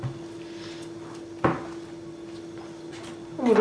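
Hand working a soft yeast dough in a glass bowl, with a small thump near the start and one sharp knock about one and a half seconds in.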